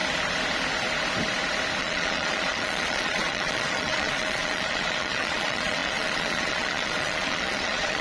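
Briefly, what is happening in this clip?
A log band sawmill running steadily, its saw blade and drive giving an even, loud whine and hiss with a steady high tone.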